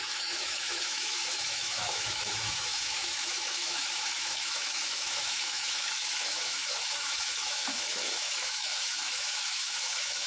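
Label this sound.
water tap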